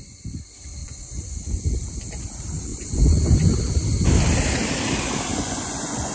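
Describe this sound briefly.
Wind buffeting the microphone in uneven gusts under a steady hiss.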